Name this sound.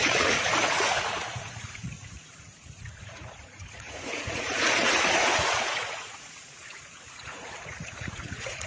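rushing noise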